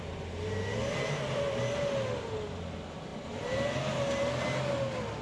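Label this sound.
car engine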